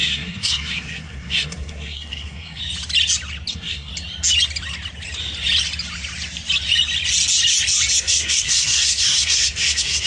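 A flock of budgerigars chattering and chirping, many calls overlapping, getting busier and louder about seven seconds in. A steady low hum runs underneath.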